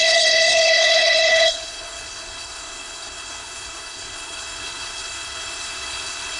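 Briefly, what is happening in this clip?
ČD class 854 diesel-hydraulic locomotive and its push-pull train.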